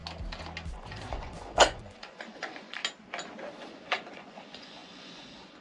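Irregular light clicks and knocks of small parts being handled and fitted onto a bicycle handlebar, with one sharper knock about two seconds in.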